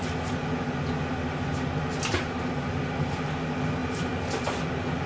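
Steady low hum of a motor or fan, with a few faint light clicks, the clearest a little over two seconds in.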